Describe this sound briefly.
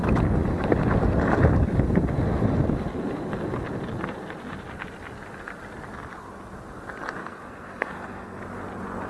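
Mountain bike rattling and knocking over a rough dirt trail at speed, with wind buffeting the microphone.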